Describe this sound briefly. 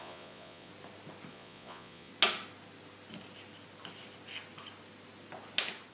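Small walnut and boxwood boxes, lids and pieces handled and set down on a wooden tabletop: faint light taps and clicks.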